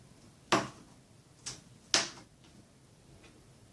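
Three short, sharp clicks of hand craft work on a board at a tabletop, pressing metal brads into place: one just under a second in, a fainter one at about one and a half seconds, and the loudest shortly after two seconds.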